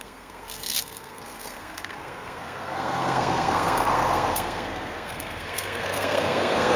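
Passing road traffic: two vehicles going by one after the other, each a rush of noise that swells and fades. The first is loudest about three and a half seconds in and the second near the end.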